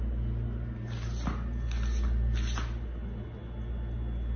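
A steady low hum, with three or four short rustling hisses close to the microphone in the first three seconds.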